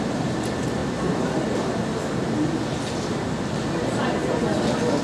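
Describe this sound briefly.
Audience applauding steadily, with voices mixed into the clapping.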